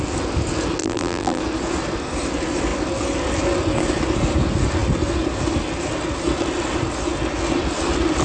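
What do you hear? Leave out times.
Riding noise picked up by a phone mounted on a bicycle's handlebar: a steady rumble of wind on the microphone and tyres rolling on asphalt.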